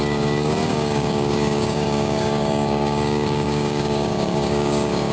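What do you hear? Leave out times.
Brush cutter engine running steadily while cutting thick grass, its pitch briefly rising and dipping a few times as the blade works through the growth.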